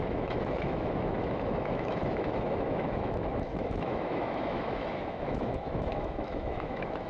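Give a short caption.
Speed skates' blades scraping over the ice as a line of skaters goes round the track, a steady rush of noise with scattered sharp clicks from blade strikes.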